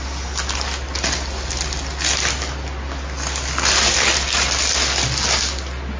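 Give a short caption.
Raw chicken being cut up and handled.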